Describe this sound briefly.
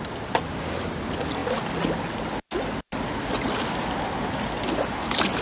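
Wind buffeting the microphone over choppy river water, a steady rumbling rush with a few small clicks and knocks.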